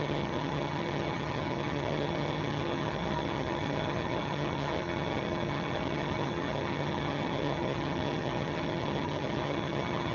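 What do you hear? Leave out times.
Vacuum motor running steadily with a high whine, holding suction to draw the pulp down during leaf casting of a paper page.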